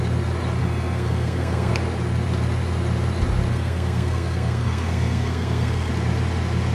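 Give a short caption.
A steady low rumble.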